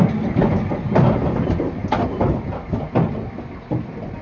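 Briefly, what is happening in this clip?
Livestock truck loaded with calves.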